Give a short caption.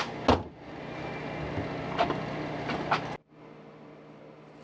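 Clicks and knocks of a lidded plastic bowl being handled and set down on a refrigerator shelf, over a steady background hum.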